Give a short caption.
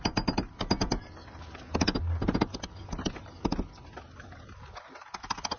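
Quick irregular runs of sharp metallic clicks and knocks as a copper burner coil with a brass nut is handled against a steel bench vise, played sped up.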